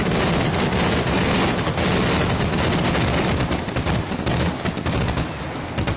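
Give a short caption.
Kerala temple-festival fireworks (vedikkettu) going off in a rapid, unbroken barrage of bangs.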